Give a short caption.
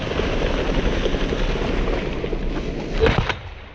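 Rustling of legs pushing through tall dry grass.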